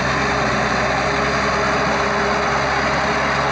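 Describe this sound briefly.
Shibaura V52F tractor's 52-horsepower four-cylinder diesel engine running steadily under load as it pulls a rotary tiller through a wet rice paddy.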